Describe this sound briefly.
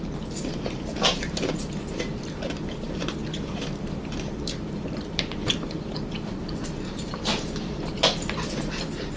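Eating sounds at a table: forks clicking and scraping on plates and a plastic bowl in short, irregular taps, with chewing mouth sounds.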